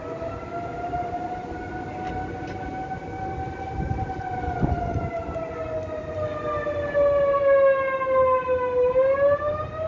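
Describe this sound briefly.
Outdoor tornado warning siren sounding the alert.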